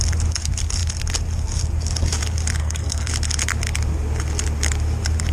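Crinkling and clicking of a clear plastic tackle package being handled and opened by hand: many irregular small crackles, over a steady low hum.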